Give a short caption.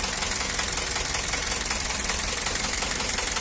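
Standard 460 tractor's diesel engine idling steadily.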